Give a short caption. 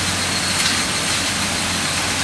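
A car driving past on a wet road: a steady hiss of tyres on wet tarmac, with a low steady hum underneath.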